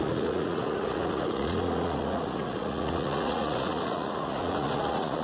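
A car engine running on the street, a low rumble amid outdoor street noise, swelling briefly about three and a half seconds in.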